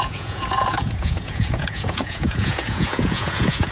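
Insulated screwdriver and fingers clicking, tapping and scraping against a plastic junction box and its terminals: a run of small irregular knocks, with a couple of brief squeaks early on.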